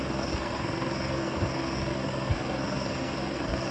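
Crickets chirping in a steady pulsing rhythm, about two chirps a second, over a low steady hum, with a few faint knocks.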